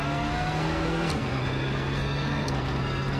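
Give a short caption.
Rally car engine heard from inside the cabin, pulling hard through the gears. The revs climb and drop back at each of many quick upshifts.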